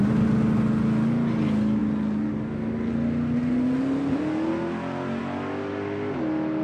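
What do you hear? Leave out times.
Drag-race cars' engines revving hard with a wavering pitch.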